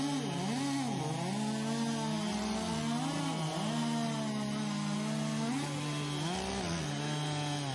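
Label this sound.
chainsaw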